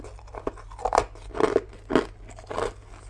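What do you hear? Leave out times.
Crushed ice being bitten and chewed: a dense, irregular run of sharp crunches, some louder snaps among them.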